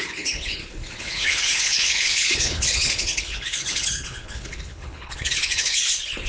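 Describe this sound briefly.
A flock of budgerigars chattering and chirping continuously, with the flutter of wings as birds fly about.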